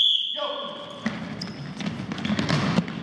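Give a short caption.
Basketballs bouncing on a hardwood gym floor among children's voices.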